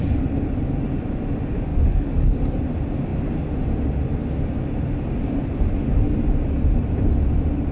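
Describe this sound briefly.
Car on the move.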